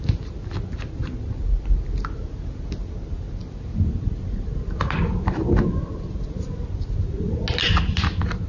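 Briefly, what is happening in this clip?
Hands handling slime and small plastic slime containers: scattered small clicks, crackles and crinkles.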